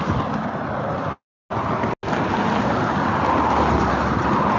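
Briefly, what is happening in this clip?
Road traffic: cars passing close by one after another, each a rush of tyre and engine noise that swells and fades.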